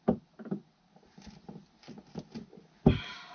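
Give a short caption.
Knocks and thuds of a hard plastic bag-holder tube being handled against a wooden cabinet wall and lifted off its mounting screws. A few light knocks come first.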